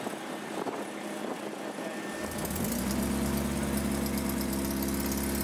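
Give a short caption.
Small engine of a railway inspection trolley running steadily at low revs.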